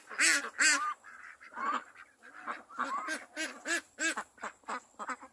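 A flock of Pekin ducks quacking, many short calls in quick succession. The calls are loudest in the first second and die away near the end.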